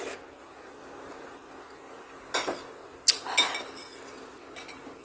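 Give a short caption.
Metal spoon scraping and clinking against a glass bowl.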